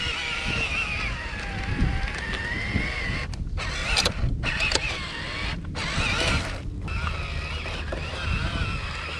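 Small electric motors of radio-controlled construction models whining, their pitch wavering as they change speed, over a low rumble; the whine cuts out briefly several times.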